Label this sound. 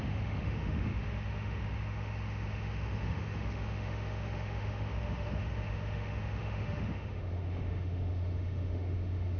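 tractor engine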